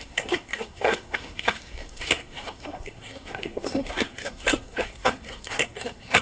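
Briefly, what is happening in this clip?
Close-miked chewing: wet smacking and crunching mouth sounds in quick succession.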